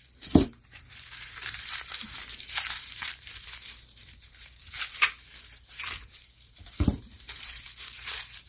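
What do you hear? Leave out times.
Clear plastic wrapping crinkling and tearing as it is pulled apart by hand, irregular throughout, with a few sharp snaps.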